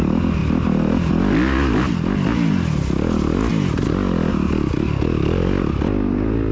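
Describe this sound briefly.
2021 Yamaha YZ250FX's single-cylinder four-stroke engine revving up and down continually as the dirt bike is ridden hard along a rough woods trail.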